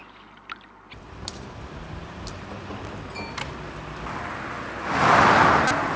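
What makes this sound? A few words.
birds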